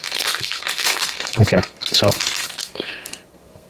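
Plastic shrink wrap on a deck of cards crinkling and crackling as it is handled. It dies away in the last second.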